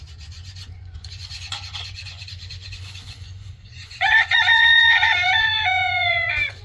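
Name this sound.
rooster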